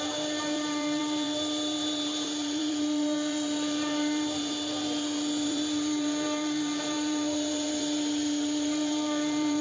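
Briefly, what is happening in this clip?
CNC router spindle running steadily while its cutter mills grooves into a wooden door panel: a constant whine with a strong steady tone, over the hiss of the bit cutting wood.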